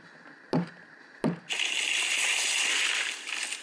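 Axe chopping into a tree: three sharp chops about two-thirds of a second apart, then a long crash of the tree falling that lasts about two seconds and dies away.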